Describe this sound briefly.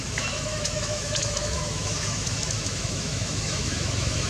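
Outdoor background noise.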